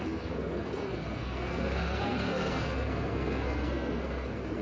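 Pigeons cooing over a low rumble that grows louder for a second or two about two seconds in.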